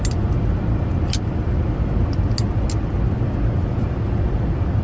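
Civivi Conspirator folding knife being fidgeted, its blade and lock giving several sharp clicks over the first three seconds. A steady low rumble of the car runs underneath.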